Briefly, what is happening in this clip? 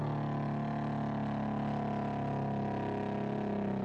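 Chevrolet S-10 pickup's engine held at high revs as the truck works through deep mud, a loud steady note that sags and climbs slightly without letting up.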